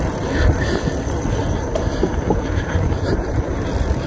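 Bicycle ride on a concrete path: a steady rush of wind and tyre noise, with a few light clicks and rattles from the bike.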